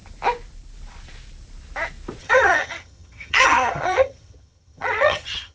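A toddler babbling and making short strained vocal sounds in about five separate bursts while working his foot into a rubber boot, the longest and loudest burst just past the middle.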